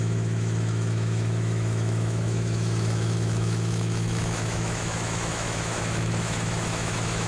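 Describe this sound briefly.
Rice combine harvester's engine running steadily, heard from on top of the machine as a loud, even hum.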